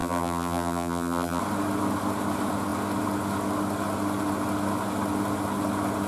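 Blomberg WNF9448 washing machine spinning its drum steadily at about 300 rpm, an even motor hum with a steady low whine.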